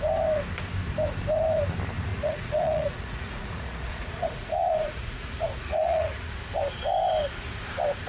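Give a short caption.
Spotted dove cooing.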